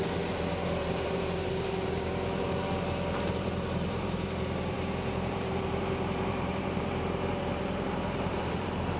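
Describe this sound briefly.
Compact street sweeper running, its engine humming steadily while its rotating side brushes scrub the paving stones.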